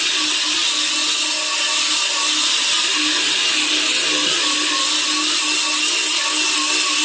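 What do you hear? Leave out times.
Electric power tool running steadily with a whirring motor hum that wavers slightly in pitch.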